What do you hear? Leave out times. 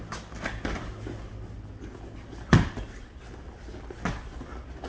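Boxing-glove punches landing during sparring: a scattering of sharp slaps.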